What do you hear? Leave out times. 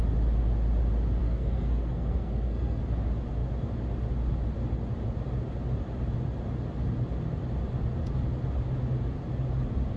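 Steady engine and tyre rumble of a car cruising on the road, heard from inside the cabin, with a deep hum that swells and eases a few times.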